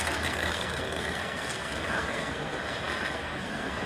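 City street traffic: a motor vehicle running close by, its low engine hum strongest in the first second, over a steady wash of street noise.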